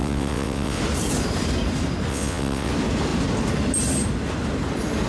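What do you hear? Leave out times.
Freight train of autorack cars rolling past close by: a steady rumble of wheels on rail, broken several times by short high-pitched wheel squeals.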